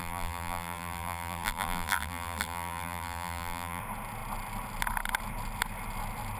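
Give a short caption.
Polaris RZR 800 side-by-side's twin-cylinder engine running steadily at speed, heard from a camera mounted on its hood, with rushing wind and tyre noise on snow. Many short, irregular clicks and knocks from the vehicle jolting over the rough track run through it.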